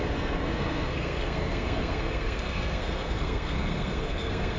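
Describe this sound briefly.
Motorcycle ride: the bike's small engine running steadily under the rush of road and wind noise.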